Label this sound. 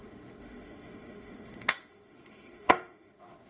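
glassware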